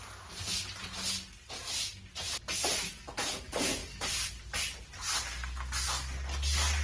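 A broom sweeping debris across cardboard and paper floor protection, in brisk scratchy strokes about two a second. A low steady hum comes in about five and a half seconds in.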